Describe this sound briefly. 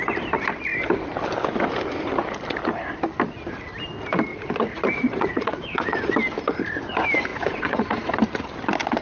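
Goat hooves clattering on loose wooden pallets: an irregular string of sharp wooden knocks.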